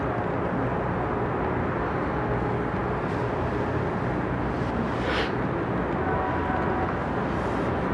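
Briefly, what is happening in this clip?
Flames burning over a plastic toy tractor: a steady rushing noise with scattered sharp crackles and pops.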